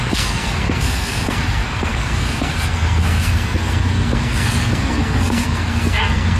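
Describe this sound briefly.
Outdoor street ambience while walking on a pavement: a steady low rumble with indistinct voices and faint footstep ticks.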